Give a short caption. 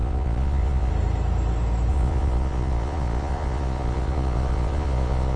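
Heavy truck's engine and road noise heard from inside the cab while driving: a steady low rumble.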